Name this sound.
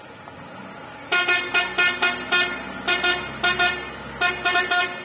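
truck horn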